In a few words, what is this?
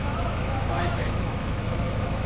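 backhoe loader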